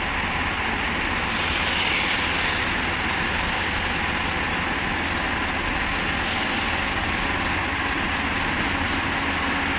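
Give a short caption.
Tata Hitachi 200 excavator's diesel engine running steadily under load as the machine hauls itself up onto a low-bed trailer with no ramp. A few brief hissing swells rise over it.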